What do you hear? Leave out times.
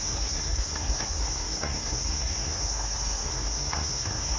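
A steady, high-pitched chorus of insects trilling in summer woodland, with a few faint ticks scattered through it.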